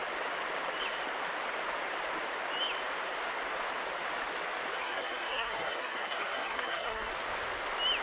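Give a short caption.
Water lapping and trickling against a small boat, a steady wash of sound with a few faint short high chirps.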